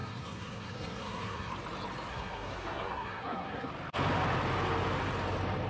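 Diesel engine of a wheeled tractor with a front plough blade driving past close by. It grows louder and steps up sharply about four seconds in.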